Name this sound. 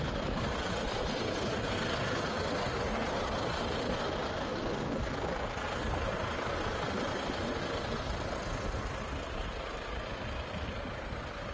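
truck engine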